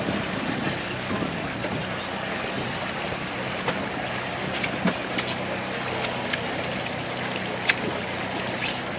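A small boat underway: water washing along the hull and wind on the microphone, over a steady low hum from the boat's motor, with a few faint clicks.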